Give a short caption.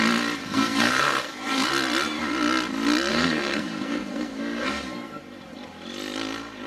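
Motocross dirt bike engine revving up and falling back again and again as the bike is ridden hard over rough ground, the pitch swinging with the throttle and gear changes.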